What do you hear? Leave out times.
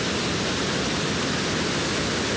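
Waves breaking on a sandy beach together with wind on the microphone: a steady rushing noise, heaviest and flickering in the low end.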